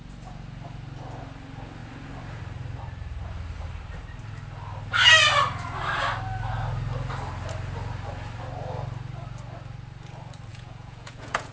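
A chicken calls once, briefly, about four and a half seconds in, over a steady low hum. Near the end come a few sharp knocks and rustles of the camera being handled.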